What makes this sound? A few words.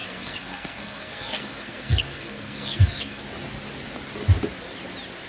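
bird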